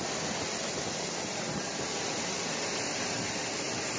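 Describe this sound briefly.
Jet airliner engines running steadily.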